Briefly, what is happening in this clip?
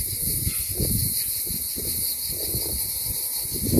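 A steady, high insect chorus buzzing in the dry scrub.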